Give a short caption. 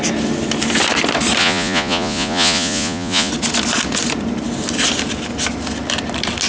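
Pages of a glossy paper sale flyer being turned and handled: irregular rustling and crinkling of paper.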